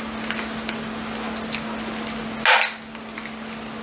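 Light plastic ticks as a snap-on clipper guard comb is worked onto a clipper blade, then one sharp, loud click about two and a half seconds in as the spring-loaded guard snaps into place.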